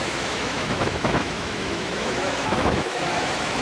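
Steady rushing of falling water from a large indoor waterfall, with faint distant voices.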